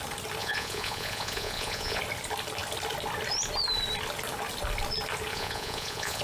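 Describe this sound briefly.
Creek water flowing steadily.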